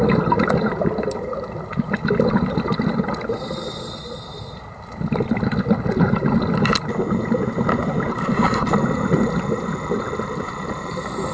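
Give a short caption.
Scuba diver breathing through a regulator, heard underwater: a short hissing inhale.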